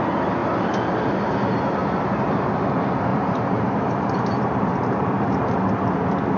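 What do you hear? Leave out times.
Steady in-flight cabin noise of an Airbus A380 airliner: an even rushing drone that does not change, with a few faint light clicks.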